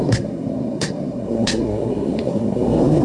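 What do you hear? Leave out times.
A mallet tapping a hot knife blank on a steel anvil to flatten and true it: a quick run of about a dozen light strikes.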